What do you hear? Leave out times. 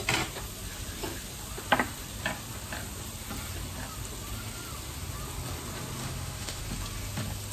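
Beef-wrapped enoki mushroom rolls sizzling steadily on a tabletop grill plate.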